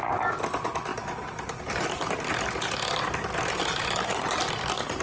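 Electric hand mixer running, its twin beaters churning through cake batter with flour in a mixing bowl and making a dense, fast rattle.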